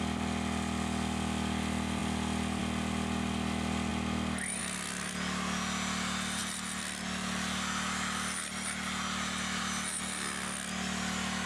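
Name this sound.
hammer drill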